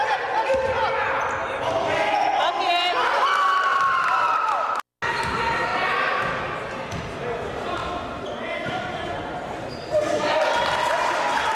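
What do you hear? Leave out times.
Basketball game in a gym: a ball dribbled and bouncing on the hardwood floor amid players' and spectators' voices, echoing in the large hall.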